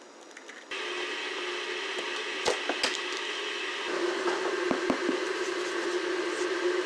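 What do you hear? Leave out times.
Kitchen cooking sounds.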